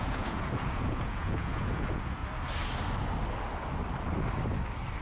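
Steady city road traffic: cars passing close by on a wide street, engines and tyres running together, with a short hiss about two and a half seconds in.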